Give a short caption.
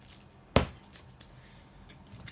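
Handling noises from a meal at a table.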